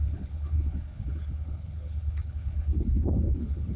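Wind buffeting the microphone: a low, uneven rumble that swells louder about three seconds in.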